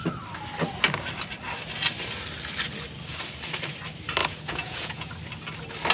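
Plastic wrap crinkling and rustling, with scattered short clicks and knocks, as a portable butane gas stove is handled and unwrapped.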